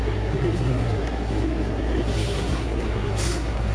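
Steady low hum of a running motor or appliance with a faint steady tone in it. Over it, faint brief scratching and rustling twice, about two and a half and three and a half seconds in, as vinyl transfer tape is rubbed down and worked on a glitter epoxy tumbler.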